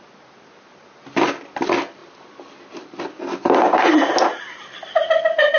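Coins clicking and scraping on cardboard as a cat's paw drags 10-yen coins in through a hole in a cardboard box: two sharp clicks, then a longer scrape about halfway through. A short burst of a person's voice comes near the end.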